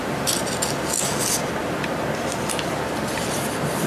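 A few faint, short, dry scratches of a glue brush and paper seal strip being worked against a glass jar, in clusters about half a second in and around a second in, with a single one near three seconds.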